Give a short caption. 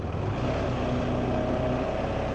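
KTM 390 Adventure's single-cylinder engine running at low speed, with wind and road noise.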